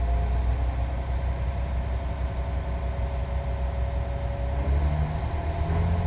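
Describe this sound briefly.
Mercedes-Benz OM457 hLA inline-six turbodiesel in a Tourismo coach, revved in neutral with the engine still below operating temperature. It is held at raised revs, dips briefly.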